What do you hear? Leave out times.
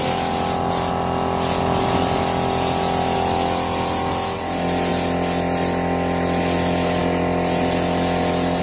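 Compressed-air gravity-feed spray gun hissing as it sprays polish onto a wooden table, the hiss stopping briefly several times as the trigger is let off, over a steady hum.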